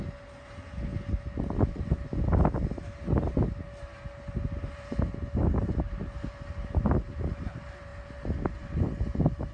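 Wind buffeting the microphone in irregular gusts, the loudest sound throughout. Under it a steady distant drone from the Piper Warrior's four-cylinder piston engine and propeller.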